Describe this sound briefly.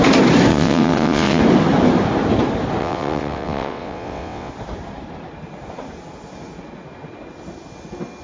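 Meitetsu electric train passing through the station at speed without stopping. The rumble builds.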